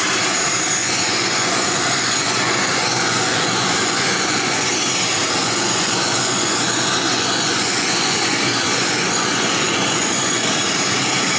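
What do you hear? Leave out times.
Turboprop engine of an ATR 72 airliner running on the ground: a loud, steady rush of engine and propeller noise with a thin, steady high whine above it.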